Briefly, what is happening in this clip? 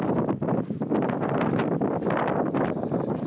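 Wind buffeting the phone's microphone in loud, uneven gusts.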